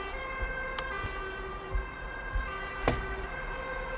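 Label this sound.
siren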